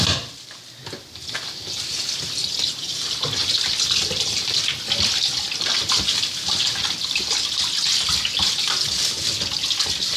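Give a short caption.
Kitchen faucet running into a plastic bowl of pork pieces in a stainless steel sink, a hand swishing the meat through the water.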